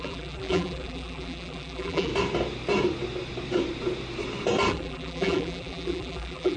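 Glass light cover of a ceiling fan's light kit clinking and scraping against the metal fixture as it is twisted and fitted by hand: an uneven string of sharp clicks and knocks, the loudest about four and a half seconds in.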